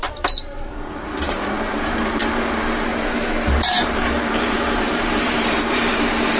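Induction cooktop switched on: a short button beep, then its cooling fan and a steady low hum start about a second in and keep running. About three and a half seconds in, a loud metal clink of a spoon against a steel bowl.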